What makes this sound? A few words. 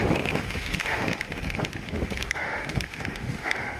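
breathing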